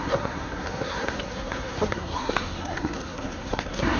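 Footsteps of people walking on a paved sidewalk, irregular short steps over steady street background noise, with faint voices.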